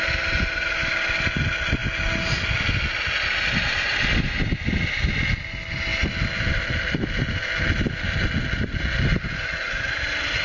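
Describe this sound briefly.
Radio-controlled scale model Wedico Cat 966 wheel loader working in snow, its electric hydraulic pump and drive motors whining steadily.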